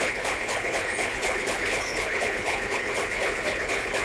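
Belt-driven chaff cutter chopping dry straw as it is fed in by hand. It runs loud and steady, its blades cutting in an even rhythm of about six chops a second over a constant whir.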